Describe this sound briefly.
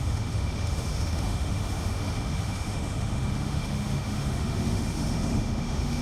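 Road traffic and idling vehicle engines.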